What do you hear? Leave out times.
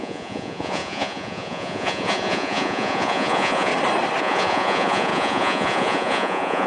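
Sanriku Railway 36-series diesel railcar passing close, its wheels clicking over rail joints and points.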